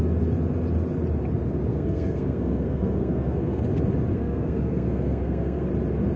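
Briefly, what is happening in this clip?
Steady low rumble of engine and road noise from a moving vehicle cruising along a paved road.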